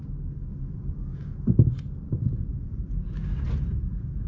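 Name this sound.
spot welder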